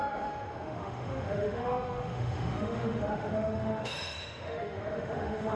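Voices with drawn-out, sung-sounding notes over a steady low background. A brief, brighter, higher sound comes about three and a half seconds in.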